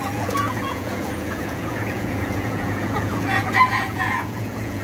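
Chickens clucking over a steady low hum, with one loud call about three and a half seconds in.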